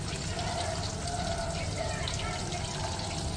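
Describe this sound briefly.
Coconut milk pouring in a steady stream through a wire-mesh strainer of grated coconut into a pot of liquid, a continuous splashing trickle.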